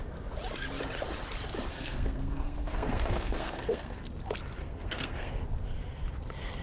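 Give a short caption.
Fishing reel being cranked and water splashing as a hooked bass is reeled in and brought to hand, over a steady low rumble of wind on the microphone.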